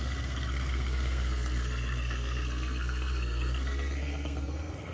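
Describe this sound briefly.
Jeep Grand Cherokee Trackhawk's supercharged V8 running with a loud, steady low exhaust drone as it rolls slowly out.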